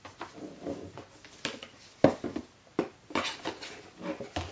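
Cardboard packaging and a paper-wrapped charger and cable being handled: a string of light taps, scrapes and rustles, with sharper knocks about two and a quarter seconds in and again at three seconds.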